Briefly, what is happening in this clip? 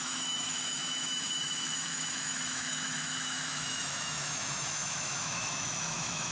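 Aircraft turbine engines running steadily and loudly. They have a high whine that rises and falls gently in pitch a few times.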